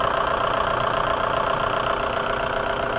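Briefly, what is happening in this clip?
Volkswagen 1.9 L ALH TDI four-cylinder turbodiesel idling steadily as it warms up, the new thermostat not yet open.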